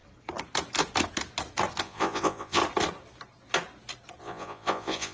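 A caique parrot hopping about on a plastic game console and a game box, its feet and beak making a rapid, irregular run of sharp clicks and taps. The clicks start about half a second in, come thick for a few seconds, then thin out.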